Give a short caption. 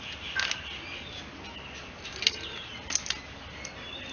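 Raw prawns being peeled by hand: scattered small clicks and crackles as the shells are pinched and pulled off.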